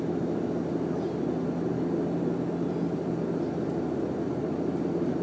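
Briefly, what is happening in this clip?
Cabin noise of a Bombardier Dash 8 Q400 turboprop on its landing approach: the steady drone of its Pratt & Whitney PW150A engines and six-bladed propellers, heard from inside the cabin, with a steady low hum tone over the rushing noise.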